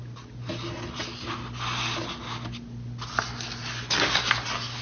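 Pages of a picture book being handled and turned: paper rustling and a hand sliding over the glossy page, with a few small clicks, over a steady low hum.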